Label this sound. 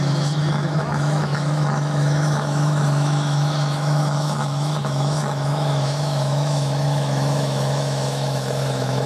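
tractor engine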